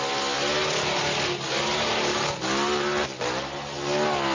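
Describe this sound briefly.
Supercharged 302 V8 of a classic Ford Mustang revving hard through a burnout over the hiss and squeal of spinning tyres, the engine note rising and falling.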